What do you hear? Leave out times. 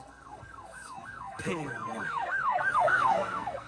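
Emergency-vehicle siren in a fast yelp.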